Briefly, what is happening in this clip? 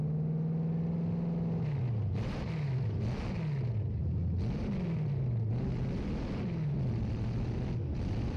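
Chevrolet Caprice demolition derby car's V8, with open header pipes through the hood, revving up and down over and over. It is very loud at the roof microphone.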